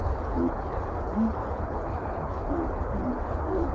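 Steady roar of a jet airliner's engines at takeoff power, with a deep rumble underneath and a few faint, short low tones over it.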